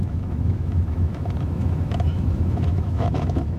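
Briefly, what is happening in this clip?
A vehicle driving along a dirt track: a steady low rumble of engine and tyres with scattered small knocks, and wind on the microphone.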